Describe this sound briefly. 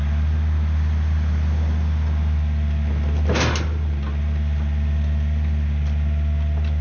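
Yanmar mini excavator's diesel engine running steadily, with a few sharp knocks as it loads logs onto a wooden trailer.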